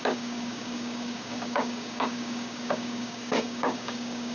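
LEGO plastic pieces clicking and tapping as they are handled and set down on a table: about six sharp, irregularly spaced clicks over a faint steady hum.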